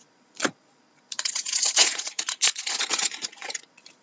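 Hockey trading cards being slid and flipped off a stack by hand. One quick swish comes just over half a second in, then about two and a half seconds of rapid papery rustling and clicking.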